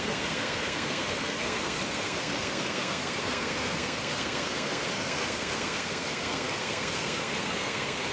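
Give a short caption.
Waterfall: water cascading over rock in a steady, loud rush.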